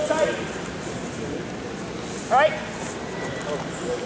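Voices in a large gym hall: brief male speech in the first moment, with a short rising sound about two and a half seconds in.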